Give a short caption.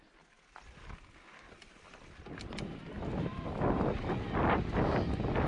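Wind rushing over the microphone of a bike-mounted camera, with tyre and trail noise from a mountain e-bike riding down a dirt trail.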